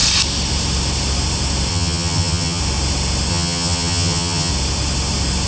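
Steady static hiss from a spirit box app, with a low steady hum underneath; a brief burst of noisier sound comes right at the start.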